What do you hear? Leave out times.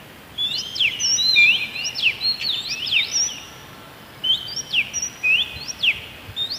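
Oriental magpie-robin singing.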